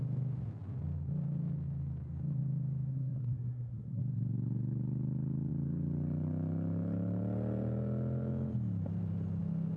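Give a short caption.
Motorcycle engine heard from on board while riding. The note holds fairly steady.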